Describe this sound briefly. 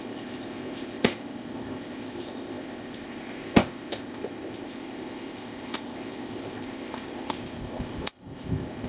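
A small engine runs steadily at one pitch in the background.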